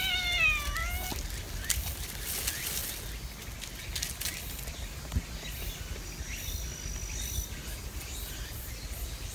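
A domestic cat meows once, a single wavering call lasting just over a second, near the start.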